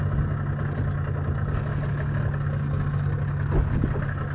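A boat's twin engines idling with a steady low hum.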